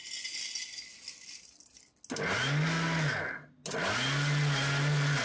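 Shelled peanuts clatter as they are poured into the steel jar of a Sujata Dynamix mixer grinder. The mixer is then run twice in short pulses of about a second and a half each, grinding the peanuts to powder; each time the motor rises in pitch as it spins up and falls as it slows.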